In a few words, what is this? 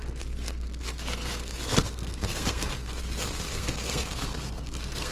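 plastic packaging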